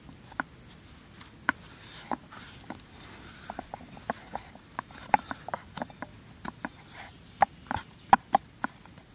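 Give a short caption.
Crickets chirring steadily throughout, under scattered sharp clicks and knocks as dough is worked by hand in a glass bowl.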